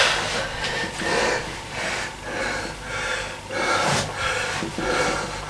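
A man breathing hard after a set of push-ups: quick, heavy breaths, one about every half second to second, loudest at the start and again near the end.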